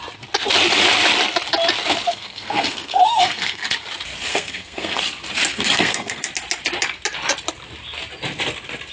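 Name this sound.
paper rustling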